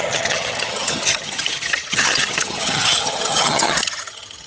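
Freestyle scooter's hard wheels rolling on a concrete skatepark bowl, a steady rumble with a few sharp clacks, that goes much quieter about four seconds in as the scooter leaves the ground in a jump.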